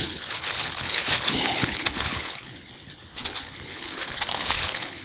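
Dry fallen leaves and forest litter rustling and crackling as a hand moves through them. Loudest just after the start, with a short lull about halfway through before more crackles.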